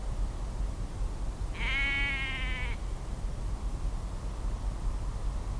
When I came home to Nortower Lodges, where I stayed in Shetland for Shetland Wool Week and for the North Atlantic Sheep and Wool conference, I heard a lot of baaing in the fields. I think this was the day when the ewes were separated from their ram lambs and the lambs were sent for meat. It was a lot of baaing, late into the night and I stood for a while and listened before heading to my bed.
Shetland Islands, UK